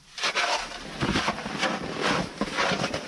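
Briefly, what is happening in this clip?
Shovel repeatedly chopping into and scraping hard-packed snow, a long run of crunching strikes and scrapes.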